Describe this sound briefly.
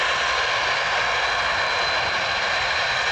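Antonov An-225's six turbofan engines running, a loud, steady jet noise with a high whine over it that holds level throughout.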